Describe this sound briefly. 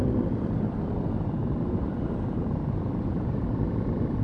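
Many motorcycle engines in a large group running and revving as the bikes pull away slowly in low gear, pitch rising and falling as riders blip the throttle.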